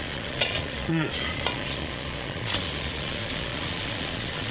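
A thin crepe frying in a hot frying pan, sizzling steadily, with a few short scrapes and clicks of a knife against the pan. A steady low hum runs underneath.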